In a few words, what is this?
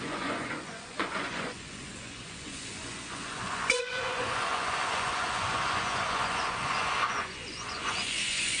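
steam locomotive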